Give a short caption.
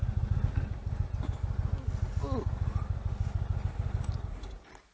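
Touring motorcycle engine running at low speed with an even pulsing rumble.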